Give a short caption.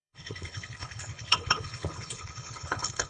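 Metallic clicks and clanks from the starting handle of a small 8 hp diesel water-pump engine as it is hand-cranked for starting, over a low rumble.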